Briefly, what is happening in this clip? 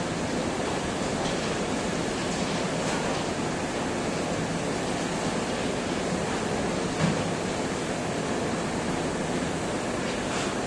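Steady rushing roar of coal pouring from a rapid loading system's chute into a rail wagon.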